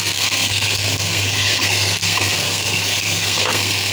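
Chopped capsicum and onion sizzling steadily in hot oil in a kadhai, with scattered clicks and scrapes of a metal spatula stirring them against the pan.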